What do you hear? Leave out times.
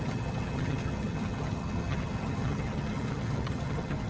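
Vehicle engine idling with a steady low hum.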